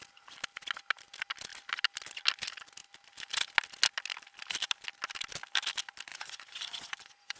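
Flat-pack furniture being unpacked: cardboard and foam packaging rustling and crinkling, with dense irregular clicks and light clatter of panels and parts being handled. A faint steady tone runs underneath.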